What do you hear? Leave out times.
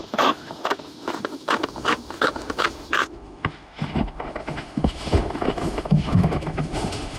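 Snow shovel scooping and scraping through fresh snow.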